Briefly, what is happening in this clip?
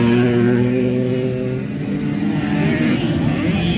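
Several 50cc racing motorcycles running at high revs, their engine notes overlapping and rising and falling in pitch as they accelerate and pass.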